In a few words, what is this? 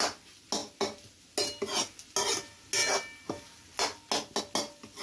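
stirring pan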